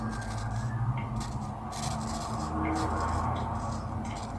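Shavette razor blade scraping through lathered week-old stubble on the cheek, a run of short, faint rasping strokes. A low steady hum runs underneath.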